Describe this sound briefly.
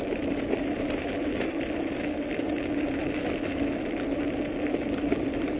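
Dog scooter's wheels rolling steadily over a snow-dusted trail, a constant rumble with a steady low hum.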